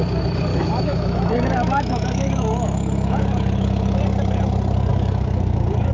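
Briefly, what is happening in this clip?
Farmtrac 6055 tractor's diesel engine running steadily at low revs, under the chatter of a crowd of men.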